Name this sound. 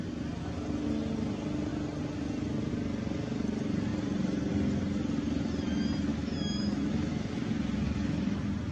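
vehicle engine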